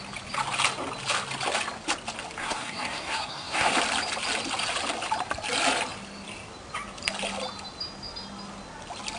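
Rinse water splashing and dribbling in a plastic tub as a skein of cochineal-dyed alpaca yarn is worked, lifted and squeezed out by gloved hands. The splashing is loudest around the middle, then settles to a quieter dripping.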